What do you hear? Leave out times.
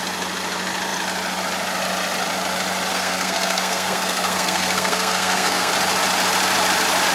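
Kubota ARN460 rice combine running, its diesel engine and machinery giving a steady drone with a constant low hum as it crawls through the paddy on its tracks.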